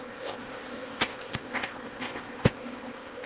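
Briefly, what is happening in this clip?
Honeybees buzzing steadily around the entrances of their wintered hives, out on cleansing flights.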